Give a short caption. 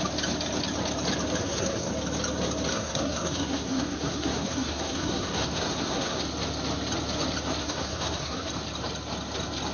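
Stationary thresher running, driven by a Massey Ferguson 385 tractor through its PTO shaft: the threshing drum, pulleys and belts run steadily over the tractor's engine working under load.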